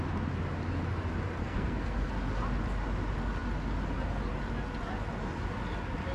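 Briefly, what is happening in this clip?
Steady urban outdoor ambience.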